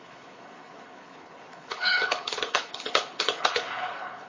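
Cardboard-box cat coin-bank toy going off: a short meow about two seconds in, then a quick run of sharp mechanical clicks for about a second and a half as its lid pops open and the toy paw reaches out.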